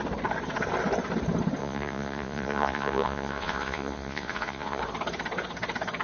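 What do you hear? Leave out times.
Mi-8 helicopter flying slowly overhead with a load line hanging beneath it.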